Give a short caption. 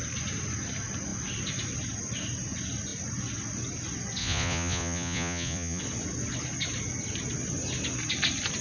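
A steady high insect drone runs throughout, with scattered small bird chirps.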